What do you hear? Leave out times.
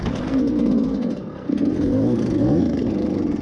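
Dirt bike engine under hard throttle on a climb, revs rising and falling, briefly dropping off several times as the throttle is shut.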